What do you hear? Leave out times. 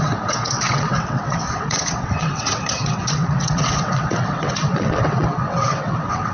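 Cardboard phone retail box being opened by hand: irregular light taps, clicks and scrapes of fingers on the box and the lid sliding off, over a steady low hum.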